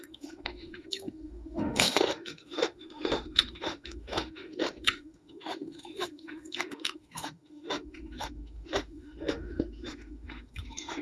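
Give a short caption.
Close-up chewing of a mouthful of rice and fish curry eaten by hand.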